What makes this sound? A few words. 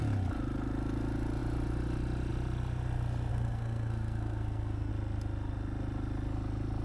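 motorcycle engine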